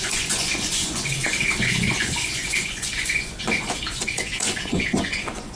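Small sharp clicks and taps of tweezers working a plastic clip in an Epson ink-tank printer's paper-feed assembly, over a steady background hiss; the loudest clicks come about three and a half and four and a half seconds in.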